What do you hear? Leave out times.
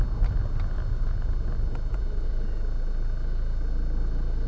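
Car engine and road rumble heard from inside a moving car, the engine note slowly rising and falling as it drives.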